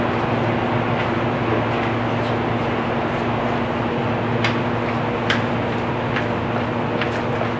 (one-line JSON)
{"title": "Wilsons Ct, Belfast, UK - The Entries", "date": "2020-03-27 14:40:00", "description": "A hidden gem between buildings and stores, having local bars and pubs that will have your locals or tourist wondering about trying to figure out where they may be within the city. Or just a casual shortcut between streets, to get to one place just a little quicker. This has been overtaken by the noise of generators and there is no longer any drunken chatter in these passages.", "latitude": "54.60", "longitude": "-5.93", "altitude": "7", "timezone": "Europe/London"}